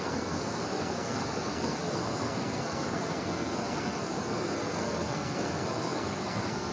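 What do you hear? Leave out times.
Waterfall pouring steadily: an even, unbroken rush of falling water.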